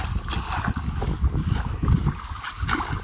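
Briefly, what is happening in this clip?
A German shepherd wading in shallow, calm sea water, with water lapping and wind buffeting the microphone.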